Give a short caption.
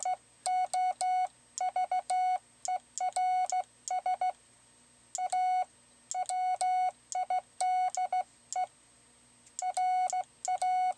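Morse code sidetone keyed by a semiautomatic bug key (the WB9LPU GoBug): a single steady beep tone switched on and off in rapid dits and dahs, sent in runs with short pauses between words. Sharp clicks mark each on and off edge.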